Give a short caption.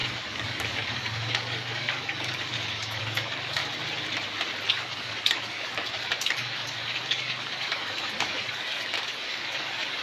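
Torrential rain pouring down.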